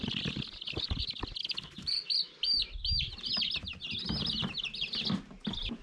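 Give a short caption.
A brooder of baby chicks peeping constantly.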